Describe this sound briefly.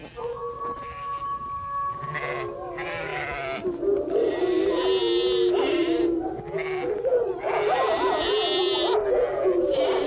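Sheep bleating.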